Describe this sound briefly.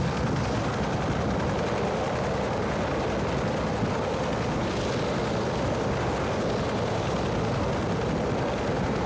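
Helicopter flying close by and climbing away, its rotor and turbine noise loud and steady.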